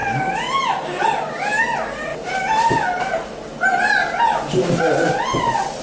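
Newborn puppy crying: a run of short, high-pitched squeals that each rise and fall, about two a second.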